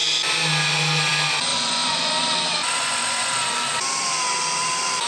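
Cordless drill/driver running steadily, driving screw-in metal dowels into a particleboard shelf side panel. Its motor whine shifts slightly in pitch every second or so.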